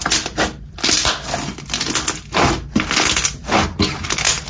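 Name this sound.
slime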